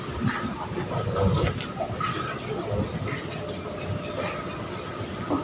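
Insects chirping steadily, a fast, even, high-pitched pulsing.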